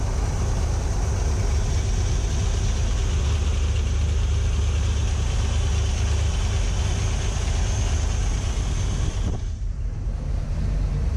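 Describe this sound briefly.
1967 Corvette's L79 327 small-block V8 idling steadily.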